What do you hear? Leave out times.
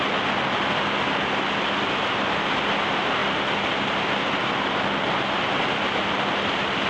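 Steady rushing noise of a towboat running at speed, wind and water spray, with a low, even drone from the boat's engine underneath.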